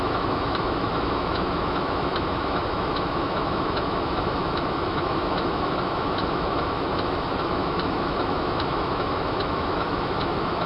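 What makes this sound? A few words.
turn signal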